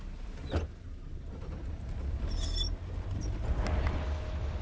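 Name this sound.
vehicle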